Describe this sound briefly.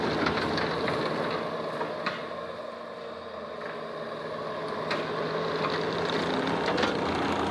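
A heavy diesel machine's engine running.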